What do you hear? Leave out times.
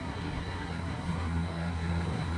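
A pair of Class 150 diesel multiple units arriving at the platform. The diesel engines give a steady low drone with a faint high whine.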